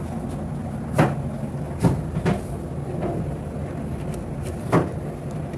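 A few light knocks and clicks, about four, irregularly spaced, from hands handling tubing and parts at the back of a refrigerator, over a low steady hum.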